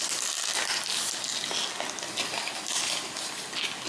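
Two people biting into soft burgers and chewing, faint wet mouth sounds with small scattered clicks; the bite is loudest at the start.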